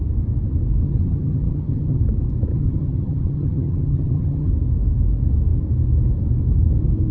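Steady low rumble of a car driving on a wet road, heard from inside the cabin: road and engine noise at a constant pace.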